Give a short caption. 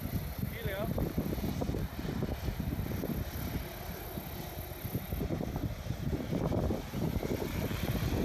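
Wind buffeting the microphone in irregular gusts, over the faint, distant sound of a widebody jet airliner's engines as it taxis.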